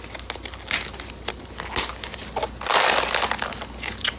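Candy packaging crinkling and rustling as it is handled: two sharp clicks, then a longer crinkle about three seconds in, and a few light ticks near the end.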